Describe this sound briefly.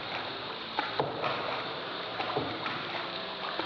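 Paddle boat moving through a cave: a steady wash of water with irregular sharp knocks of wooden paddles against the boat's hull.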